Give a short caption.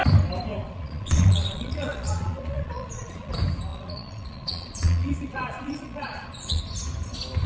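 A basketball being dribbled on a sports-hall floor during a game, as irregular thumps that echo around the hall.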